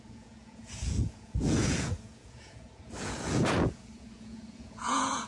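Three puffs of breath blown through a bubble wand, hitting the microphone, the second longer and the third the loudest.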